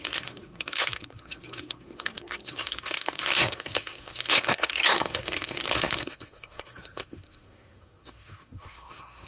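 A Pokémon TCG booster pack's foil wrapper being torn open and crinkled, in a run of rustling bursts that stops about six seconds in, leaving only faint clicks.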